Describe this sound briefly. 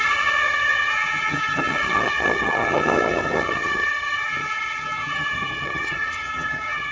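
A vehicle's engine and tyres grow steadily louder.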